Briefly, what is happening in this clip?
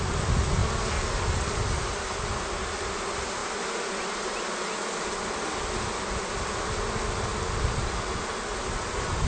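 A swarm of honeybees buzzing steadily as they fly about and move into a nucleus hive. An uneven low rumble swells and fades several times underneath.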